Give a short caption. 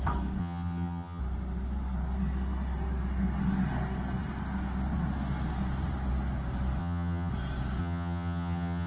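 Tata Hitachi tracked excavator's diesel engine running steadily, with a few sharp knocks.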